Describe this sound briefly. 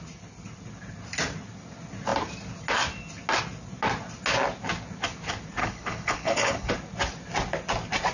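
A kitchen knife chopping rapidly on a cutting board, mincing garlic and chilies as finely as possible in place of pounding them in a mortar.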